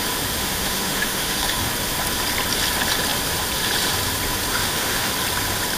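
Kayak paddle dipping into a calm river, soft splashes and water trickling off the blade, with two slightly louder paddle splashes about one and a half and two and a half seconds in, over a steady hiss of moving water.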